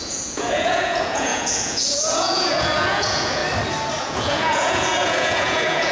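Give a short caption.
Basketball game sounds in an echoing sports hall: a ball bouncing on the court floor and sneakers squeaking in short high chirps.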